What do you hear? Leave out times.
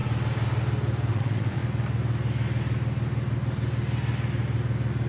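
A steady low machine hum runs throughout.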